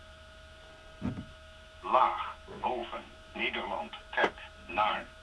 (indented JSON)
{
  "title": "workum, het zool: marina, berth h - the city, the country & me: wheather forecast",
  "date": "2013-06-20 23:20:00",
  "description": "wheather forecast of the netherlands coastguard at 11:05 pm on channel 83\nthe city, the country & me: june 20, 2013",
  "latitude": "52.97",
  "longitude": "5.42",
  "altitude": "1",
  "timezone": "Europe/Amsterdam"
}